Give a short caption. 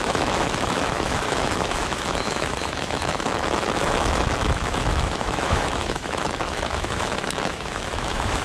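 Heavy rain pouring down, swelling louder a couple of times.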